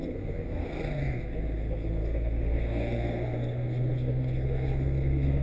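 Car engine drone and road rumble heard inside a moving car's cabin: a steady low hum that drops in pitch just after the start, then holds steady from about one and a half seconds in.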